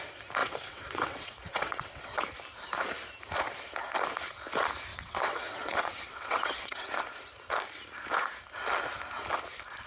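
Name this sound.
footsteps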